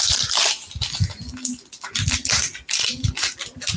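Irregular crinkling and rustling with sharp clicks from hands handling trading cards and their plastic wrapping or sleeves.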